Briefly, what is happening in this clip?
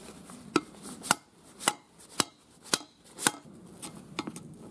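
Steel hand tools clinking and knocking against the steel rim of a small tractor wheel while a rusted, stuck tire bead is worked loose.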